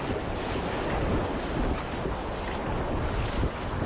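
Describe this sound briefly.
Whitewater rapid rushing steadily, with wind noise on the microphone.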